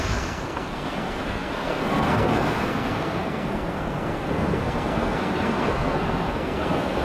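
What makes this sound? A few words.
ocean surf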